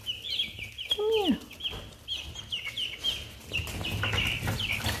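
Young chickens peeping, with short high calls repeating several times a second, and one lower falling call a little over a second in. From about four seconds in, feathers and shavings rustle as a Delaware pullet is picked up by hand.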